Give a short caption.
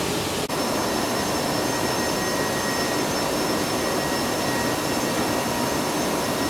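Steady industrial machine noise of an HP Scitex TJ8300 inkjet press running: an even whir with several steady high tones.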